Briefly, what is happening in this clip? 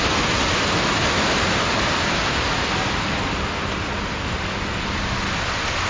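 Sea waves breaking and washing up a sandy beach: a steady rush of surf, with a faint low hum underneath.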